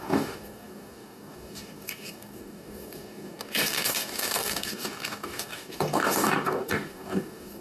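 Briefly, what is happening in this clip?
A deck of oracle cards being shuffled by hand, in short bursts of cards sliding and slapping together with pauses between.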